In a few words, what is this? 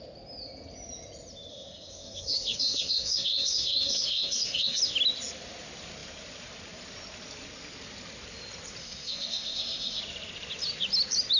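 bird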